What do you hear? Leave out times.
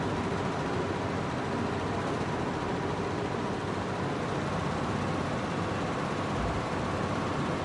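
34-head, 6-colour industrial embroidery machine running, its row of needle heads stitching together: a steady dense mechanical noise with a faint hum that shifts slightly in pitch a few times.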